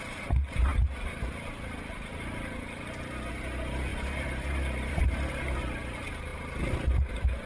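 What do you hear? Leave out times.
Yamaha Grizzly 700 ATV's single-cylinder engine running, muffled through a waterproof camera housing.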